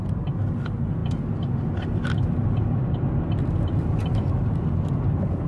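Road noise inside a moving car: a steady low rumble of engine and tyres, with a few faint clicks.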